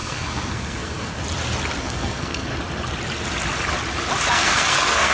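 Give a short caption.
Sea surf washing on a beach, with wind rumbling on the microphone.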